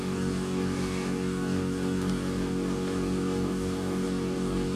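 A small air compressor running with a steady hum and a fast, even pulse, driving a UGears wooden pneumatic engine kit. The engine only just runs, with much of the air leaking past its main piston and piston valve.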